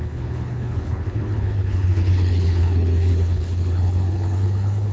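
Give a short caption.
Several Porsche sports cars, among them classic air-cooled flat-six 911s, pulling away one after another, their engines revving up and down with rising notes as they accelerate.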